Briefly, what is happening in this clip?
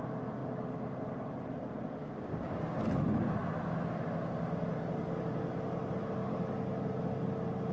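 Iveco Crossway LE bus heard from inside the cabin, its Iveco Cursor 9 six-cylinder diesel running steadily with a held whining tone.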